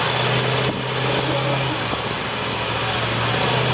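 Pickup truck engines running hard under full load in a tug of war, the diesel Ford F-350 straining against the lifted Chevy: a steady engine drone under broad rushing noise. The level dips briefly about a second in.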